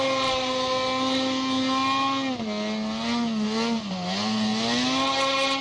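Snowmobile engine running at high revs. The revs sag about halfway through, bottom out briefly, then climb back up, with a rushing hiss during the dip.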